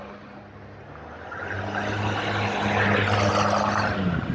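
Diesel engine of a Sherp amphibious ATV running with a steady hum, getting louder from about two seconds in. Its pitch dips briefly near the end.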